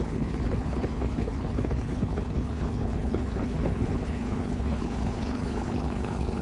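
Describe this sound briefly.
Two Harley-Davidson touring motorcycles' V-twin engines running steadily at road speed, loud and continuous.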